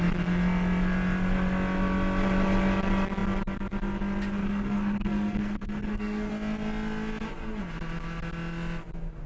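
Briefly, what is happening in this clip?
Suzuki Swift cup race car's engine, heard from inside the cabin at racing pace: held at high revs on the throttle.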